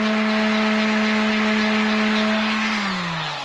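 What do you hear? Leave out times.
Electric orbital sander running steadily against a car fender's painted sheet metal, with a steady hum.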